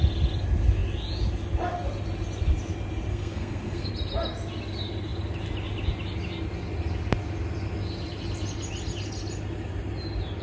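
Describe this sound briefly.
Small birds chirping and twittering in short, repeated runs of high notes, over a steady low background rumble.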